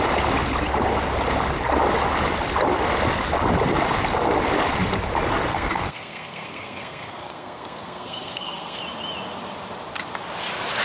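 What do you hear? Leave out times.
Shallow river water splashing around a wader's legs and the kayak's hull, uneven and loud, with a low wind rumble on the microphone.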